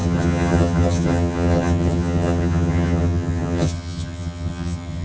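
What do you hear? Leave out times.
Rumble and road noise of a vehicle being driven, heard from inside.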